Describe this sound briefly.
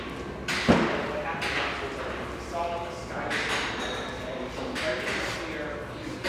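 A voice speaking short single words at intervals, sound words such as "rustle" and "buzz".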